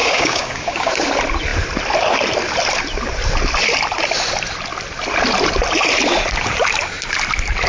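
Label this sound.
wading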